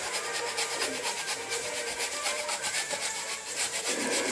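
Block of jaggery being grated on a metal box grater: a fast, even run of faint rasping strokes.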